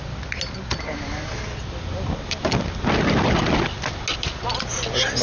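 Handling noise and several sharp clicks as a sticker is doused with lighter fluid and set alight, with a rushing noise of about a second just past the middle.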